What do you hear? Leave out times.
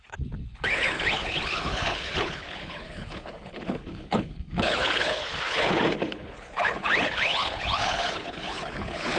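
Electric RC short-course trucks running hard on loose sandy dirt: motor and drivetrain whine rising and falling with the throttle.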